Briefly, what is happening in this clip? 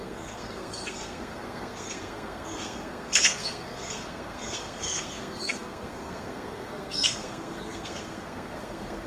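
Eurasian magpies calling: short, harsh, grating "pkia" and chattering "pkiakia" calls mixed with softer "reeh" notes, in irregular clusters.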